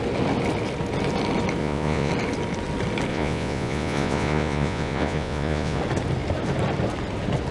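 Busy downtown street in the rain: traffic running on wet pavement, a steady wash of noise, with a faint steady hum near the start.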